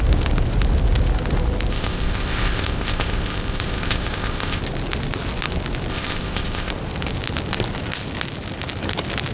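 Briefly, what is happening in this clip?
Wood fire crackling, with frequent sharp irregular pops, as kindling burns in the gap between two long white ash logs.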